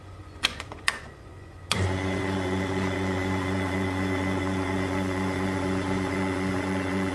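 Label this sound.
metal lathe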